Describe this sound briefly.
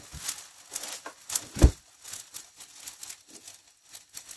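Naan dough cooking in a hot oiled nonstick frying pan, crackling and popping irregularly.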